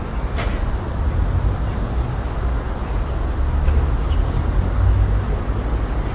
Ein Tag an meinem Fenster - 2020-03-31
Landkreis Göppingen, Baden-Württemberg, Deutschland, March 2020